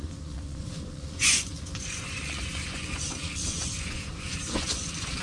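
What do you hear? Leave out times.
Steady low rumble of storm wind against the fabric ice-fishing shelter.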